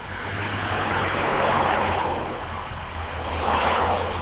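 Road traffic: two vehicles pass one after the other, each a swell of tyre and engine noise that rises and fades, peaking about two seconds in and again near the end.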